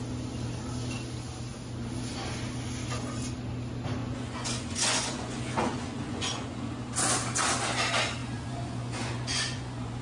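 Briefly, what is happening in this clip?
Kitchen work: a steady low hum of running equipment.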